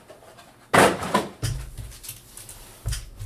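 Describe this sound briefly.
Foil-wrapped Topps Chrome card packs rustling and knocking as they are handled and stacked on a table.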